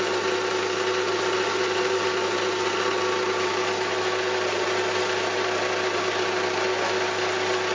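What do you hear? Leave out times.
Sealey metal-cutting bandsaw running steadily, its blade sawing through a metal plate clamped in the vise.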